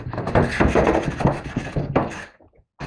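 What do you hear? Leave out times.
A plastic wallpaper smoother rasping in strokes across freshly glued fibreglass canvas, spreading the canvas flat into the wet adhesive.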